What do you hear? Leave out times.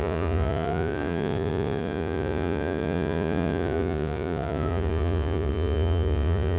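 Cummins ISL9 diesel and Allison B500R automatic transmission of a 2011 New Flyer D60LFR articulated bus, heard from inside the cabin. The engine idles steadily.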